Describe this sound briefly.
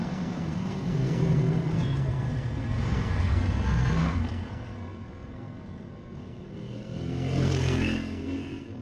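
Motor vehicles passing by.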